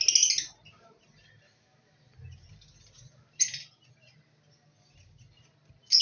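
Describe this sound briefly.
Caged lovebirds giving a few short, high-pitched chirps.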